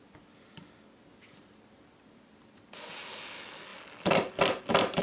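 Ryobi P1870 18V impact driver driving an 8-inch timber screw into wood. The motor starts about three seconds in with a steady whine. It then gives four short, loud bursts of hammering as the screw bites and the driver's impact mechanism kicks in.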